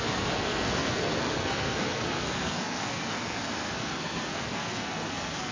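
A steady, even rushing noise with no distinct events, easing slightly in level a couple of seconds in.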